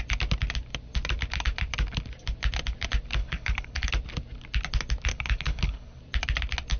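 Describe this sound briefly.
Continuous typing on a 60% mechanical keyboard: Moondrop Tessence switches on an aluminium plate and DZ60RGB PCB in a 3D-printed PETG case, under MT3 keycaps, with stabilizers the builder says still need tuning.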